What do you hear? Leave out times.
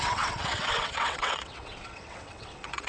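Bicycle converted to ride on a railway rail, rolling along the track: a continuous metallic rattle and ticking of its drivetrain and rail-guide wheels on the steel rail, with irregular louder clusters of clatter and a few brief lulls.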